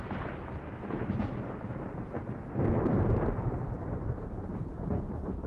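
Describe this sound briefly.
Thunderstorm: steady rain with thunder rumbling.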